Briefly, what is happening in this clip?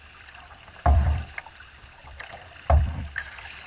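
Choppy, wind-driven waves slapping against a small boat's hull.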